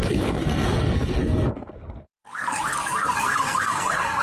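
A sudden loud rush of noise as the explosion's blast wave hits, lasting about a second and a half before it fades and cuts off. Then an emergency vehicle's siren wails in quick yelps, about three rises a second.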